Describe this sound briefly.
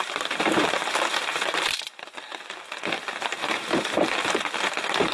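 Folding pruning saw cutting through a stick of firewood in quick back-and-forth rasping strokes, in three spells with short breaks between them.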